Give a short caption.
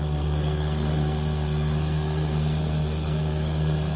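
Homemade outboard motor built from a two-stroke chainsaw engine, running steadily at a constant speed while driving the boat.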